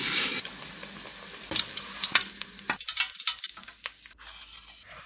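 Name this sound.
deep frying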